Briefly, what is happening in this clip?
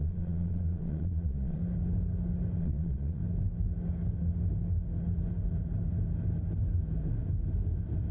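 Road and engine noise inside a moving car's cabin.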